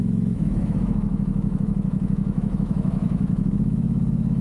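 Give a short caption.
Aprilia RS660's parallel-twin engine through a low-mounted Mivv Delta Race exhaust, cruising at a steady pitch with small throttle changes.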